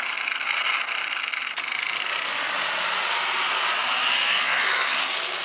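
Toy motorcycle running across a wooden floor: a steady whirring, engine-like noise that swells slightly about three and a half seconds in.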